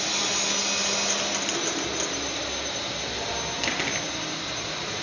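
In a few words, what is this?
machine noise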